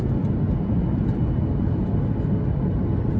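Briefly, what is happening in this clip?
Boeing 737-800 cabin noise heard at a window seat by the wing: the steady rumble of the CFM56 turbofans and the airflow on the approach to landing.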